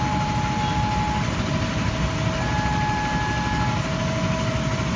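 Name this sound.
crossing signal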